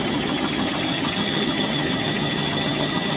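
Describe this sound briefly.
Top-loading washing machine spinning its tub: a steady motor hum and whine whose pitch creeps slowly upward, typical of the spin cycle.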